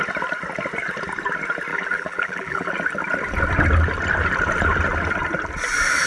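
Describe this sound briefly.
A scuba diver breathing underwater through a Mares regulator.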